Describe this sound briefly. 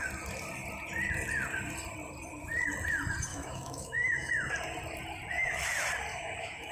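An animal calling over and over.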